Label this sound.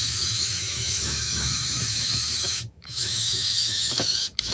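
RC toy car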